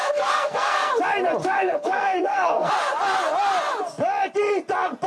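Protesters chanting slogans, led by a man shouting them: loud, quick, rhythmic shouts that run on without a break.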